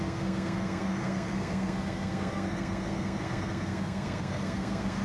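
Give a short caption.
Car driving at steady speed through a road tunnel, heard from inside the cabin: a steady rush of tyre and road noise with an even low engine hum.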